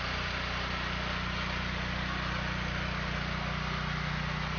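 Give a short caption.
A few clicks.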